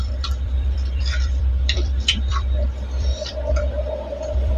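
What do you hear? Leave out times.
Eating sounds.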